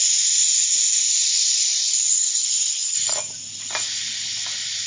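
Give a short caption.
Pressure cooker venting steam through its vent as the whistle weight is lifted with a ladle to release the pressure after cooking.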